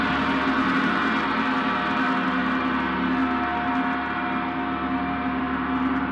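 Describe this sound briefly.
Large Paiste gong played continuously with soft round-headed mallets, a sustained dense wash of many ringing tones with no separate strokes standing out.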